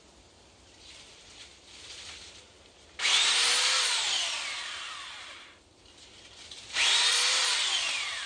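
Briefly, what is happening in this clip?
Ozito electric pole trimmer's motor run in three bursts.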